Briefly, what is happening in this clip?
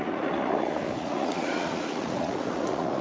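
Wind buffeting the microphone, a steady rushing noise, with a helicopter flying at a distance droning underneath.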